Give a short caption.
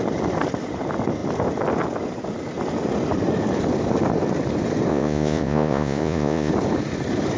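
Motorcycle being ridden over a rough gravel track.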